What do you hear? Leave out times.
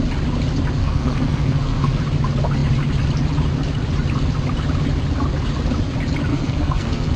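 Mountain stream flowing and trickling steadily.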